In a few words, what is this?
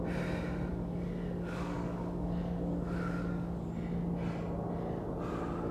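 breathing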